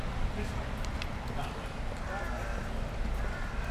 Soundscapes > Urban
A walk through london
Walking through the London traffic on the way back from a shoot. lots of engine motors busses traffic lights and chatter
ambience, lights, london, traffic, urban